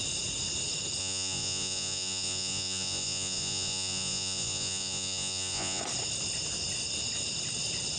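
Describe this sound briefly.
Steady night chorus of insects such as crickets, several high-pitched buzzing tones layered together.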